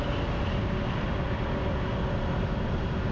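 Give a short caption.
Motorbike riding along at a steady speed: the engine running under a heavy rush of wind on the microphone.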